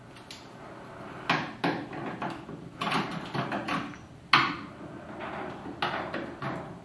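Scattered light knocks and clunks of hand work on the accelerator pedal mounting in a car's footwell, with one sharper knock about halfway through.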